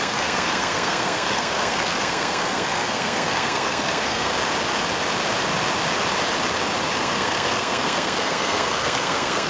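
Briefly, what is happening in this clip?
Waterfall water rushing over rocks through white-water rapids.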